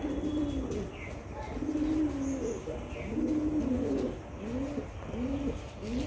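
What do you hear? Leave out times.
Domestic pigeon cooing.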